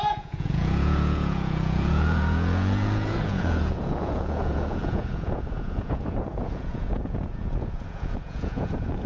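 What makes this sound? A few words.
motorcycle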